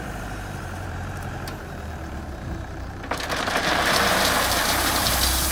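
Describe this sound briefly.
Caterpillar 906 compact wheel loader's diesel engine running.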